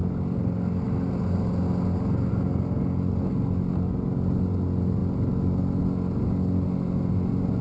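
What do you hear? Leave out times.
Small boat's motor running with a steady drone.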